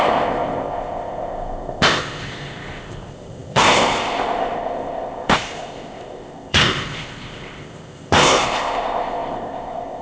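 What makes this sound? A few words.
fireworks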